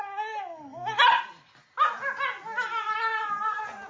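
Two Shiba Inus squabbling, crying and barking at each other: a sharp, loud cry about a second in, then a long wavering cry through the second half.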